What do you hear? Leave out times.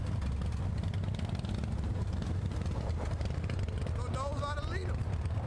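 A steady low mechanical rumble.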